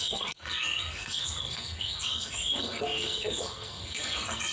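Small birds chirping: many short, overlapping calls, mostly sliding downward in pitch, with a brief dropout about half a second in.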